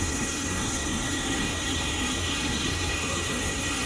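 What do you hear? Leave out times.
DeWalt compact router on a CNC gantry running steadily while carving foam: a constant hum with several steady tones that neither rise nor fall.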